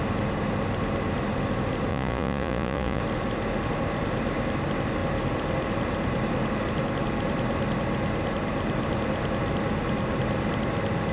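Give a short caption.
Tecnam P2002 Sierra's Rotax 912 flat-four engine and propeller running steadily in flight, a constant drone with a steady hum over rushing noise.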